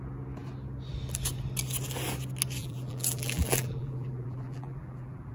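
A plastic sheet-protector page in a ring binder being turned, a crinkling rustle with a few sharp clicks lasting about two and a half seconds, over a steady low hum.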